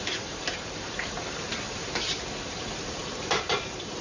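Pork chops frying in hot grease, a steady sizzle, under a spoon scraping and tapping collard greens out of a plastic colander into a pot, with scattered light clicks and two sharp knocks about three and a half seconds in.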